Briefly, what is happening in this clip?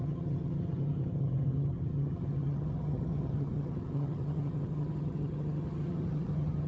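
Cummins ISX15 diesel engine of a Peterbilt 389 semi truck running on the road, its engine note shifting several times as the revs change.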